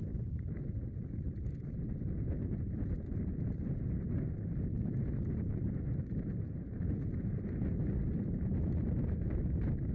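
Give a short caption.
Mountain bike rattling down a loose, rocky trail: a steady, loud rumble and clatter of tyres and bike over stones, with many small knocks, and wind buffeting the camera microphone.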